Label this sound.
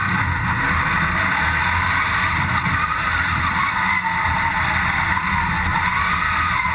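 car engine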